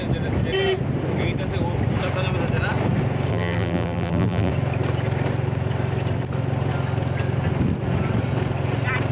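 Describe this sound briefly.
A road vehicle driving at speed: a steady low engine and road drone, heard from aboard the moving vehicle.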